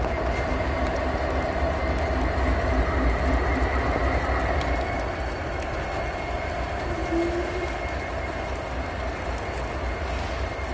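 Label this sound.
diesel locomotive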